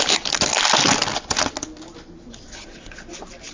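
Plastic wrapper of a hockey card pack being torn open and crinkled by hand: a quick run of crackling rustles that stops about one and a half seconds in.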